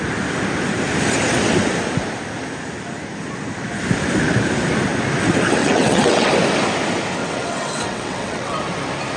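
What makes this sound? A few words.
ocean waves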